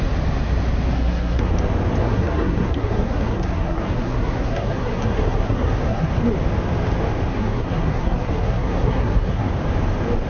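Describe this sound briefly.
Steady road noise from inside a vehicle moving at highway speed: a deep, constant rumble of engine and tyres with a hiss of wind over it.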